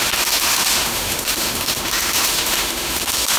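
Plastic bags crinkling quietly as they are handled and opened, with a few light clicks.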